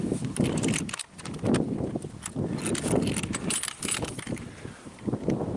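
Handling noise close to the microphone: irregular rustling with light clicks and metallic rattles as gear is moved by hand.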